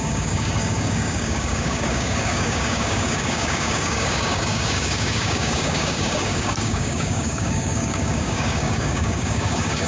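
Steady low rumble of wind on the microphone, mixed with small waves washing onto a sandy beach.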